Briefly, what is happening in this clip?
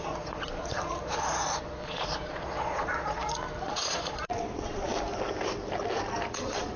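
Close-up eating sounds: soft chewing and crunching of smoked fish.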